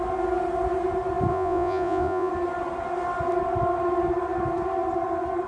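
A loud, steady, horn-like drone holding one low pitch without rising or falling, an unexplained 'sky trumpet' noise that was heard outdoors and is called incredibly loud. Low thumps on the microphone sound underneath it.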